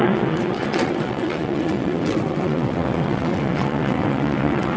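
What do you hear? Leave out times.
Roller coaster cars rattling along the track: a steady rumbling clatter with a few sharp clicks.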